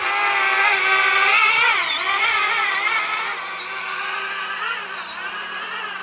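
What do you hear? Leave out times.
Parrot Bebop 2 Power quadcopter's propellers whining in flight.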